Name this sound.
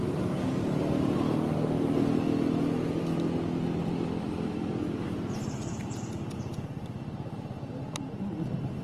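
vehicle engine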